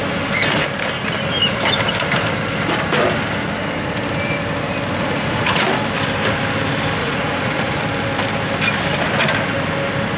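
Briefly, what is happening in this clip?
Hidromek backhoe loader's diesel engine running steadily while its rear bucket digs into broken asphalt.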